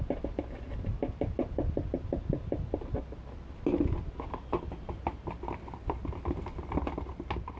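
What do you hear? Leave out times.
A plastic mixing stick scraping and clicking quickly against the sides and bottom of a plastic cup while stirring epoxy thickened with colloidal silica filler.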